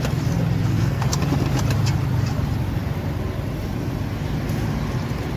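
Wire whisk clinking against a stainless steel bowl as batter is beaten, a few sharp clicks in the first half and one more near the end, over a steady low motor hum that is the loudest sound.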